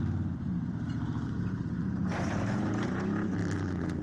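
Pickup truck engine pulling hard under load as it drags an overturned trailer on its side through snow. About two seconds in, a loud scraping and crunching joins it as the trailer's body twists and buckles.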